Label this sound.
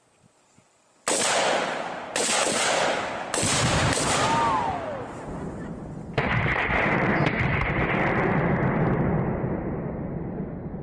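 gunfire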